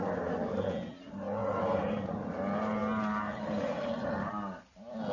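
African buffalo bellowing: long drawn-out moaning calls of steady pitch, one after another, broken by short pauses about half a second in and near the end.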